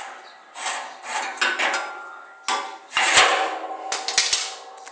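Steel plate and bar stock clanking and knocking together as a piece is set in place against the plow, with several sharp metal knocks that ring on briefly, the loudest in the second half.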